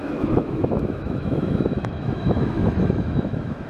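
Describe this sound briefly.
Alstom Citadis 302 electric tram passing close by.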